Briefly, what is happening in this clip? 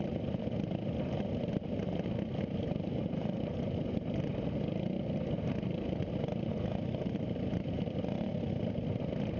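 Racing go-kart's small petrol engine running at close range during a race lap, a loud, steady drone.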